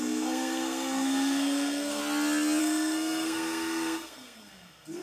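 Car engine accelerating hard, its note rising steadily for about four seconds, then cut off abruptly, followed by a fainter engine note falling in pitch.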